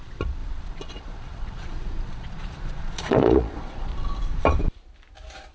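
Scattered knocks and clinks of hard objects being handled, over a low rumble, with one louder thump about three seconds in. The sound cuts off abruptly about four and a half seconds in, leaving only faint clicks.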